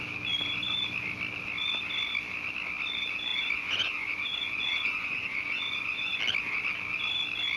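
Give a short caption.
A chorus of frogs.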